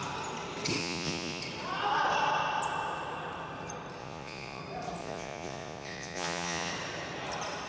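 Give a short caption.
Badminton doubles play in an echoing sports hall: repeated sharp racket strikes on the shuttlecock at irregular intervals through rallies, with players' voices in between.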